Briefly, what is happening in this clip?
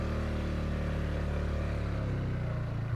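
Motorcycle engine running while being ridden over a rough dirt track.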